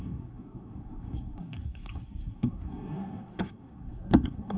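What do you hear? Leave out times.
Low, steady rumble of wind and water around a kayak with scattered light clicks and knocks from a baitcasting rod and reel being worked.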